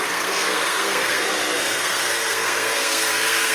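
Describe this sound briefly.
Mini pulling tractor's engine at full throttle during a pull.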